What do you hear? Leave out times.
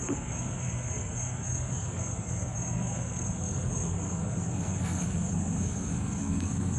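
Insects trilling in a steady, high-pitched, finely pulsing chorus.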